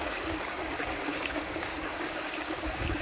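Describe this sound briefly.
Shallow stream trickling steadily over rocks.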